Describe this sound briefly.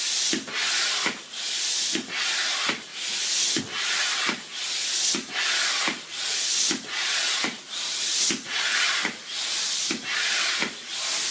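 Upright hand air pump being worked steadily to inflate a large balloon.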